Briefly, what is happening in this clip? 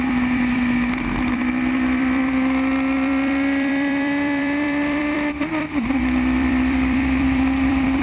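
Formula BMW single-seater's engine at full racing speed, heard onboard: the pitch climbs steadily under load and drops sharply at each gearchange, several times, over a constant rush of wind and road noise.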